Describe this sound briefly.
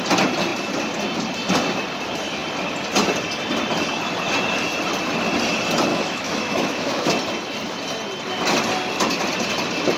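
Tornado spinning-tub amusement ride running: the cars rolling around the platform give a steady mechanical rumble with frequent clattering knocks and a faint high squeal.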